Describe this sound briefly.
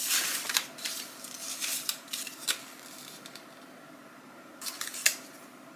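Grocery packages, tubs of tuna salad among them, being handled and set down on a tabletop: rustling with sharp clicks and knocks.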